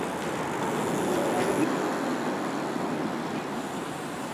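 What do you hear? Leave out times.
BMX bike riding on concrete skatepark steps and ledges.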